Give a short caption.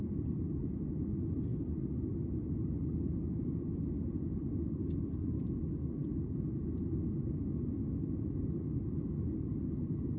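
Cabin noise inside a Boeing 737-800 in flight: a steady low roar from its CFM56-7B turbofan engines and the air rushing past the fuselage, holding constant throughout.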